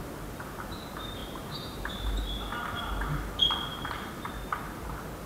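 Table tennis rally: the ball clicks off the bats and table at irregular intervals, with sneakers squeaking on the wooden gym floor. The loudest squeak comes nearly three and a half seconds in.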